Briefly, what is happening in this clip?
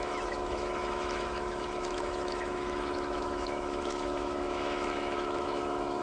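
Small waves lapping and trickling at a shoreline.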